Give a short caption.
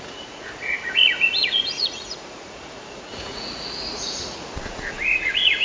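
Swainson's thrush singing.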